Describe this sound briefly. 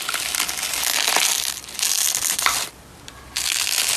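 Slime being squeezed and pressed by hand: a long run of rapid crunchy crackles as a flaky, crusted blue slime is pressed in a bowl.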